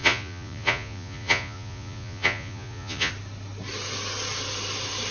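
Kitchen knife chopping garlic on a cutting board, single sharp taps every half second to a second. About four seconds in, a steady sizzling hiss of frying in hot oil takes over, over a low steady hum.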